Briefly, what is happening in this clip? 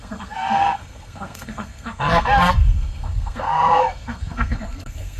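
Geese honking, a series of short, loud pitched calls at irregular intervals.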